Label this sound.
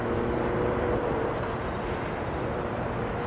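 engine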